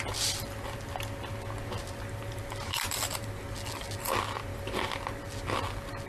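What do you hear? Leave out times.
Close-up mouth sounds of a person eating: chewing with scattered crisp crunches and bites.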